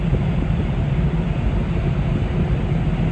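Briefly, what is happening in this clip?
Steady low rumble and hum of a large car ferry's engines and deck machinery, heard from its upper deck while moored.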